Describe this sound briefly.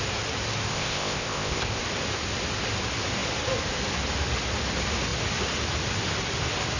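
Steady rushing noise of a concrete fountain's waterfall pouring into a pool, at an even level throughout.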